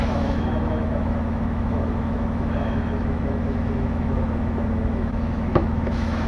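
A steady low mechanical hum, with light rustling and knocking of hands and a rag working under the car, and a couple of sharp clicks near the end.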